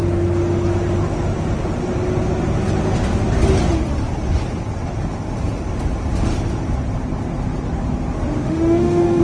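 School bus engine cooling fan running loud while the bus drives, over engine and road noise. A steady whine fades out about three and a half seconds in and returns near the end, rising a little in pitch.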